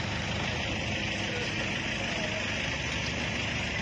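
Vehicle engine idling with a steady low hum, under an even hiss.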